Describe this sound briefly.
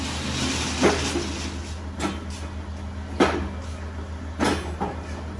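Diesel engine of a compact track loader idling steadily.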